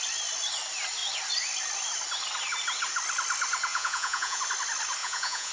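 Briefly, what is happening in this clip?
Forest ambience: scattered bird chirps and calls over a steady high insect buzz.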